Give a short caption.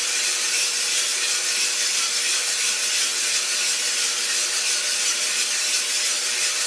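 Iroster 600 coffee roaster running through its roast: steady fan and motor noise with a constant hum, and beans rustling as they tumble in the drum. There are no cracks yet.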